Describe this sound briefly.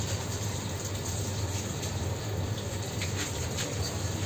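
Steady low hum under a hiss of background noise.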